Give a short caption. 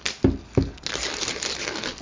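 Clear plastic shrink-wrap crinkling as it is peeled off an AirPods Max box, after two soft knocks of the box being handled.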